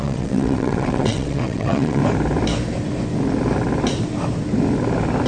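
A cat purring steadily close to the microphone, rising and falling with each breath. A few short scratches of a pen on sketchbook paper sound about every second and a half.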